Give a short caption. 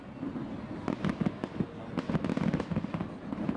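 Large fireworks display going off in rapid, irregular bangs and crackles over a low rumble.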